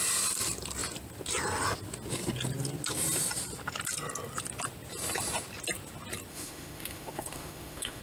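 A person chewing and biting a mouthful of loco moco close to the microphone: scattered small mouth clicks and soft wet chewing sounds.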